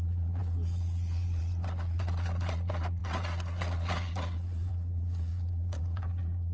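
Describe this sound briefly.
Steady low drone of a boat engine.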